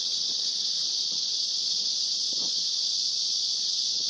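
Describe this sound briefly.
Steady, high-pitched insect chorus that drones on unbroken.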